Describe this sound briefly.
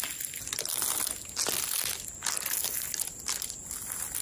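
Dry leaves and charred debris crunching and crackling in irregular bursts.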